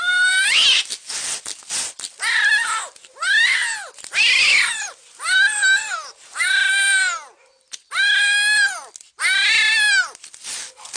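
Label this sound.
cat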